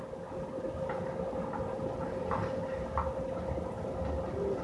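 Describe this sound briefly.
Rabbit eating lettuce: a few scattered small crunches and clicks.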